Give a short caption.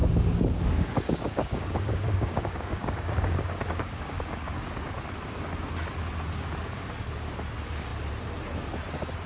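A motor vehicle on the move.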